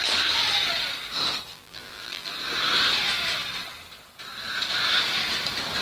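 Small electric motor of a toy radio-controlled car whirring as it drives in three surges, its wheels running on a wooden floor.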